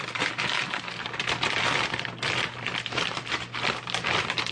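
Crinkling and crackling of a resealable plastic bag of frozen sausage patties as a hand digs inside to pull them out, a dense run of irregular rustles and clicks.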